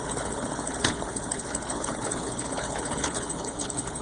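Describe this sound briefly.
Two model GP40-2 diesel locomotives pulling a short model freight train along layout track: a steady running hum with many irregular clicks of wheels over the rail joints and turnouts.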